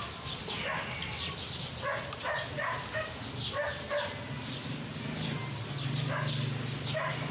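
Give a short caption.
Birds calling in short repeated notes.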